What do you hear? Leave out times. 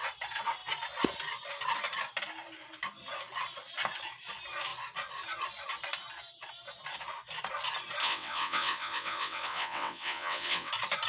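Wire whisk beating fast around a small metal saucepan, a continuous rapid clinking and scraping of wire on steel, as chocolate is stirred into hot milk until it melts.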